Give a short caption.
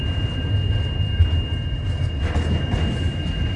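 Container freight train's wagons rolling past close by: a steady rumble of wheels on the rails with a continuous high squeal from the wheels.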